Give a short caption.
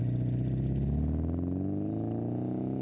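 VW Rabbit pickup's four-cylinder diesel engine, heard close at the tailpipe as the truck drives off.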